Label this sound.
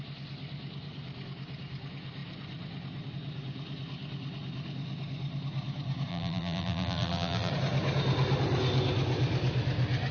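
freight train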